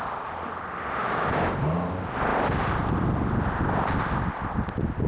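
Street traffic outdoors: a car going by over steady outdoor noise and low rumble, growing louder from about one and a half seconds in.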